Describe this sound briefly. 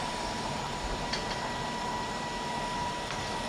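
Steady whirring hiss of a cooker hood fan and a pot of boiling water on a gas stove.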